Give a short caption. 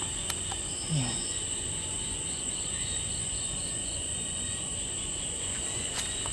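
Crickets and other night insects chirping in a steady high-pitched chorus.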